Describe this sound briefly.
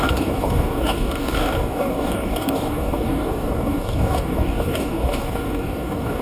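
A bicycle rolling along a paved path: a steady rumble of tyres and rattle of the bike, with many small clicks and knocks throughout.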